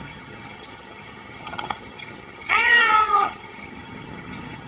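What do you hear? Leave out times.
Domestic cat meowing.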